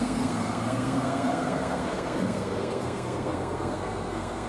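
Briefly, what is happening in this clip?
Diesel engine of a truck-mounted concrete boom pump running steadily as the truck drives slowly past.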